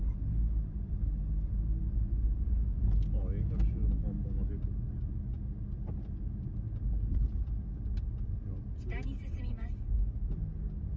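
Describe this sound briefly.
Kei truck engine running while it is driven and manoeuvred into a parking space.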